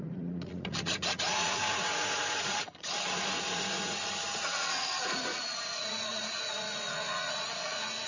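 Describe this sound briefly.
Cordless DeWalt impact driver turning a spade bit, boring through the fiberglass bottom of a skiff's hull to drain suspected water under the floor. It runs in starts and stops: one long run with a slightly falling whine, a shorter run after a pause.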